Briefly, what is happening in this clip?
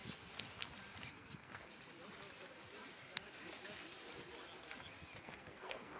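Footsteps on paved ground with a couple of sharp clicks, and faint voices of people talking in the background.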